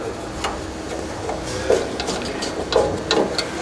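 Screwdriver turning a Phillips screw back into a pellet grill's sheet-metal auger housing: irregular small metallic clicks and scrapes, coming more often in the second half.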